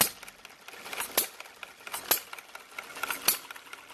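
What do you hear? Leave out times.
Small homemade four-stroke hit-and-miss engine running at speed.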